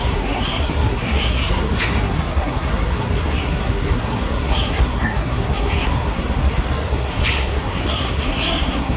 榕園, Jinhu Township - in the Park
in the Park, Birds singing, In the woods
Zoom H2n MS +XY